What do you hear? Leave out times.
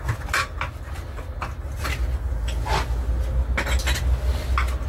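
Old paint and rust being scrubbed off a 14-inch wheel rim with a steel wire brush and sandpaper.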